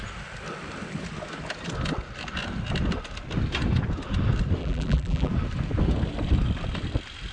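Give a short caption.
Wind buffeting the microphone of a cyclocross bike at race pace, over the rumble of knobby tyres on a rough dirt track, with the bike knocking and rattling over bumps.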